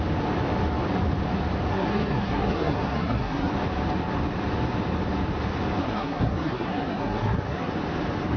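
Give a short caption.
Steady road and wind noise inside a 2010 Toyota Camry's cabin at about 70 mph on the interstate, with a faint steady hum, as semi trucks overtake in the next lane.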